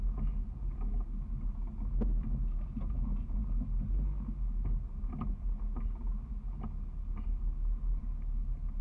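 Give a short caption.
A 2001 Jeep Wrangler TJ's 4.0-litre straight-six running at low speed on a trail. The exhaust has a muffler-back delete, so it has a loud, uneven rumble, with occasional short knocks and rattles from the body and suspension.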